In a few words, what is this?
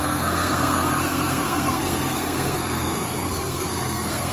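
tractor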